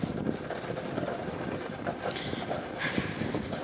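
Wind buffeting the microphone: a rough, steady rumble and hiss that grows brighter about three seconds in.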